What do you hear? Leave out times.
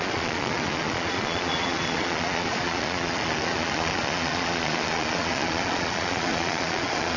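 Rushing water of a boulder-strewn mountain stream fed by a waterfall, a steady, unbroken rush of white water.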